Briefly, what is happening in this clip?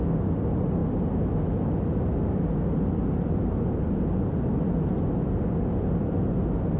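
Steady in-flight cabin noise of an Airbus A320-214 heard from a window seat: airflow and its CFM56 engines make a constant low drone with no change in level.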